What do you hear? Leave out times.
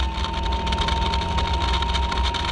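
Caterham Seven race car engine at full racing speed, heard from the open cockpit: the pitch rises through the gears and drops back on lifts and downshifts for corners, over heavy wind buffeting on the microphone.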